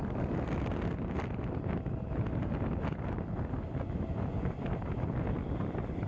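EMU electric local train running: a loud, steady rumble mixed with wind buffeting the microphone, with a few sharp clicks, about a second in and again near the end.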